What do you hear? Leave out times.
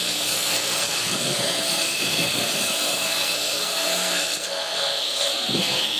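Radial arm saw running and cutting across a thick rough-cut wooden plank, a loud steady high whine with the rasp of the blade in the wood.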